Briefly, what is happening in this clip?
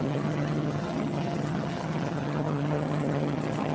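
Super truck race engines running hard at full throttle around a short oval, cars sweeping past several times with the pitch dropping as each goes by.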